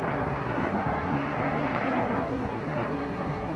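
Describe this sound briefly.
Steady rushing roar of wind buffeting a camcorder microphone on an open-air skyscraper rooftop.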